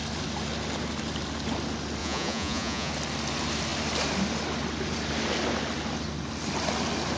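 Steady wind noise on the microphone over small waves washing onto a sandy beach.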